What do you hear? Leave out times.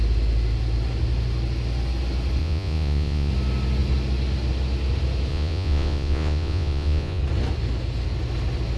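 Scania single-deck bus's diesel engine running as the bus drives along, heard from inside the passenger saloon together with road and body noise. The engine note rises and falls a few times as it works through the gears.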